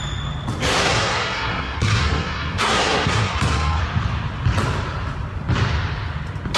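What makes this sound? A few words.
basketball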